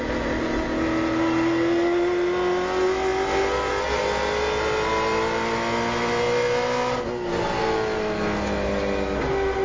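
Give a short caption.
Holden Torana touring car's V8 engine at racing speed, heard from inside the car.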